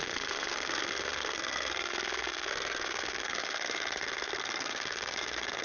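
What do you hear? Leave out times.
OS FS-30 Surpass single-cylinder four-stroke glow engine spinning a propeller, running on the newly replaced valve springs.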